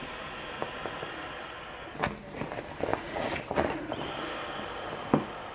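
Crinkling and rustling of a vinyl roll-up air-pump bag as hands squeeze and roll it to push air into an inflatable foot rest pillow. There is a steady hiss behind it, and scattered crackles come in small clusters.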